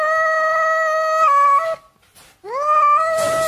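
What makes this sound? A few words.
cat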